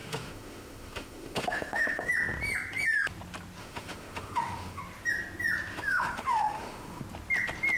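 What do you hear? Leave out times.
Shiba Inu puppy whimpering: three bouts of short, high whines, each dropping in pitch, with its claws ticking on a tiled floor in between.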